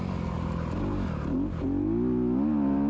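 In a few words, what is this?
dirt bike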